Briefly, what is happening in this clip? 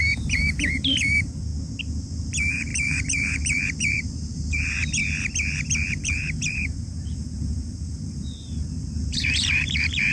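Asian bee-eater nestlings calling.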